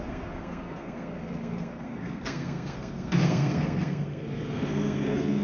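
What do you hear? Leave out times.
Dover service elevator's power-operated doors opening on arrival: first the outer door slides open.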